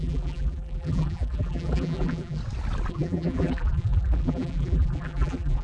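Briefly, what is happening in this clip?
Wind buffeting the microphone, with water lapping against a small wooden boat on choppy water.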